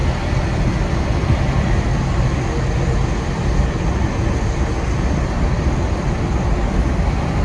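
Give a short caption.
Steady road and tyre noise heard inside the cabin of a first-generation Nissan Leaf electric car cruising at about 60 km/h, with no engine note.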